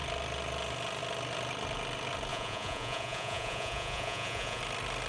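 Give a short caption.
WEN scroll saw running, its reciprocating blade cutting steadily through a wooden CO2 car blank.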